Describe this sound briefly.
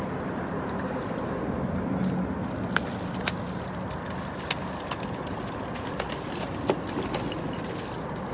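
A hooked ray thrashing and splashing at the water's surface beside a pier piling, with scattered sharp clicks and knocks.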